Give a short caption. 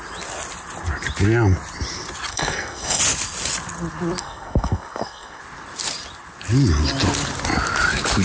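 Dry leaves and twigs on the forest floor crackling and rustling as someone moves and handles things in the undergrowth.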